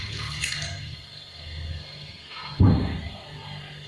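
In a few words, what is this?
pouring liquid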